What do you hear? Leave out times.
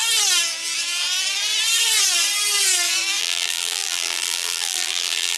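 Control-line team-racing model aircraft engines running flat out, a high whine that rises and falls in pitch in a regular wave as the models circle the pilots lap after lap.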